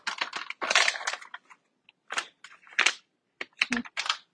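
Seasoning shaken and tapped out of a paper packet into a plastic mixing bowl, a quick run of dry crinkling taps, followed by a few separate clicks and scrapes as a spatula stirs it through raw chicken thighs.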